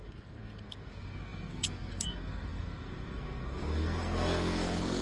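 A motor vehicle's engine approaching and passing close by, its rumble swelling loud about four seconds in. Two light metal clicks come from clutch lever parts being handled about two seconds in.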